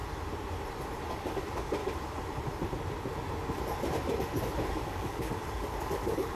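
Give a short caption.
Passenger train coach running along the line.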